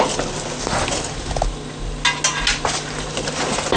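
Scattered light metallic clinks and scuffling of hand tools and overalls as a mechanic settles on his back under a vehicle, with one sharp knock near the end.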